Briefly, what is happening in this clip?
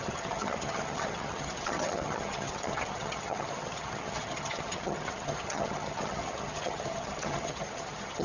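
Irregular clinks and knocks of steel reinforcing bars being handled and bent into place, over a steady background hiss.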